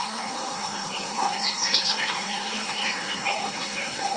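Wild birds chirping, with a cluster of quick high chirps about one and a half to two seconds in, over a steady background drone of insects.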